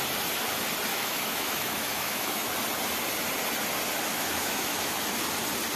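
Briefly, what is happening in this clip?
Steady rushing and splashing of water pouring down the tiered steps of a water-treatment plant's cascade aerator into a churning channel below.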